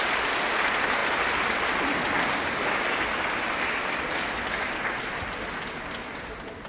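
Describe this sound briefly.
The last of the orchestra's final chord dies away.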